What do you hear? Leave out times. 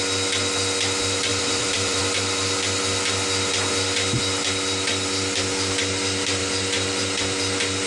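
Bucket milking machine running while it milks a cow: its vacuum pump hums steadily, with a fast, even ticking throughout.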